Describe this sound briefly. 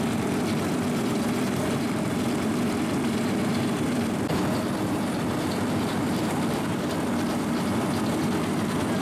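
Heavy diesel road-paving machinery running steadily at close range. A rubber-tyred road roller is heard first.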